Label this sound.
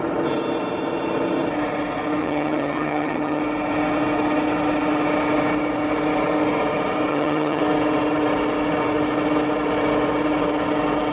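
diesel engine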